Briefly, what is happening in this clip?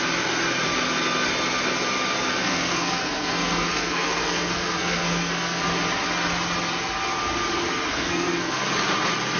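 iRobot Roomba s9+ robot vacuum starting up and pulling away from its dock.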